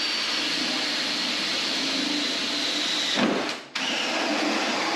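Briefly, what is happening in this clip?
Cordless drill driving a hole saw through aluminum sheet: a steady, loud cutting whir with a faint high whine.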